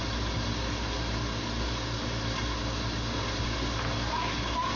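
Steady low machine hum, like a fan or appliance running in the room, with a few light knocks of a cleaver on a plastic cutting board as baked beef is sliced; the sharpest knock comes near the end.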